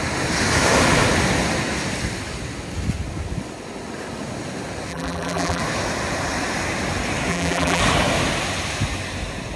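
Sea waves breaking on a coarse-sand shore and washing up the beach, with two louder swells of surf, one about half a second in and one near the end.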